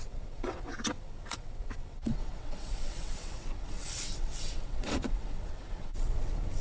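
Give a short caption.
Hands handling a car's interior trim and controls: scattered clicks and taps with brief rubbing.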